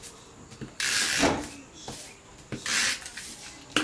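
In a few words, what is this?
tape runner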